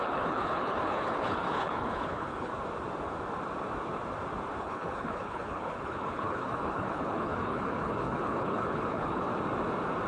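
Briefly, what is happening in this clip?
Ocean surf washing in the shallows, a steady rushing noise.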